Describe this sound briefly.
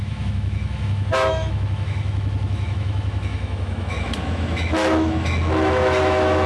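Pair of EMD GP39-2 diesel locomotives, turbocharged V12s, drawing near and passing with a steady low engine rumble.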